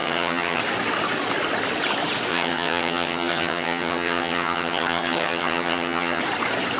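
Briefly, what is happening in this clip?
Steady rush of running water in a small swampy forest stream.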